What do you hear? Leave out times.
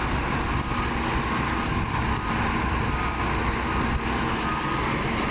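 Heavy dump truck's diesel engine running steadily.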